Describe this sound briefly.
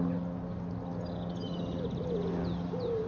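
Outdoor birdsong: short high chirps and whistles.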